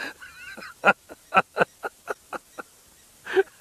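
Egyptian goose giving a rhythmic series of about eight short honks, roughly four a second and fading slightly, with one louder call near the end. Brief high twittering bird calls come about half a second in.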